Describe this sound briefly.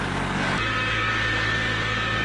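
New Holland compact tractor engine running steadily while towing a sawmill.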